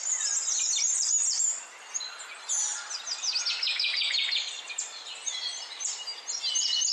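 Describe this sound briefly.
Birds chirping and trilling in quick runs of high repeated notes, with a few short steady whistles.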